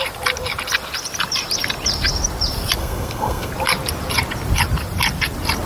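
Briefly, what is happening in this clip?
Giant panda crunching a carrot: rapid, irregular crisp clicks of biting and chewing.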